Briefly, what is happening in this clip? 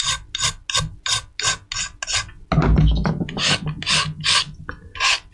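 Hand filing and sanding a grey plastic model kit part.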